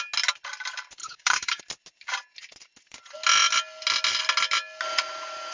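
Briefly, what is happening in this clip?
Metal hand tools clicking and tapping on the snow blower's auger shaft and bearing housing.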